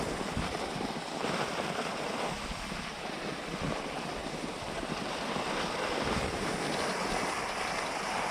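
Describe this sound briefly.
Steady rush of wind over the microphone from skiing fast, with the hiss of skis gliding over groomed snow, swelling and easing a little from moment to moment.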